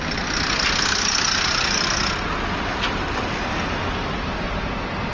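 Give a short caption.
Articulated tram running past close by on its rails, a steady rumbling noise that swells as it draws level.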